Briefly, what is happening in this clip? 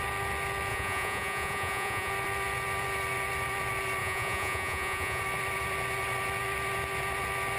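Superbike engine held at high revs at about 300 km/h, a steady high-pitched whine that climbs only slightly, over heavy wind rush.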